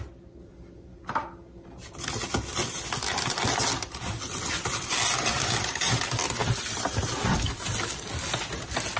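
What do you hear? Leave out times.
Unboxing sounds: cardboard packaging rustling and scraping as inserts are pulled from the box, and plastic wrapping crinkling, with a few sharp knocks along the way.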